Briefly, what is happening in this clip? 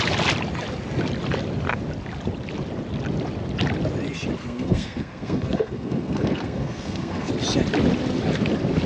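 Wind buffeting the microphone over sea water washing and splashing against shoreline rocks.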